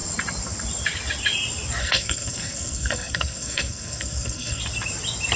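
Steady high-pitched drone of insects such as crickets, with faint high chirps. Two sharp clicks stand out, about two seconds in and again nearly four seconds in.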